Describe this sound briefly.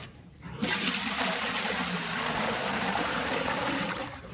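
Puppies eating from plates with small clinks.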